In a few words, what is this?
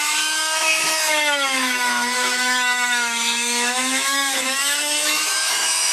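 oscillating tool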